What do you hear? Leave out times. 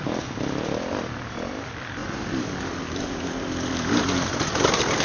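Enduro dirt-bike engines revving on a rocky trail, the throttle opening and closing so the revs jump up sharply a few times.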